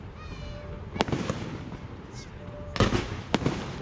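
Aerial fireworks shells bursting: three sharp bangs, about a second in and twice close together near three seconds, each with an echoing tail.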